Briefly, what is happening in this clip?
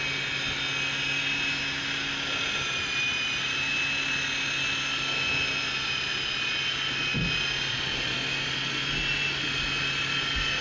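Small electric RC model helicopter flying, its motors giving a high-pitched whine over a steady lower hum.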